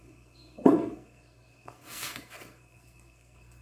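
A single sharp knock about a second in, as a plastic cake turntable is set down on the worktop. A softer scrape follows as the aluminium cake pan is set onto it.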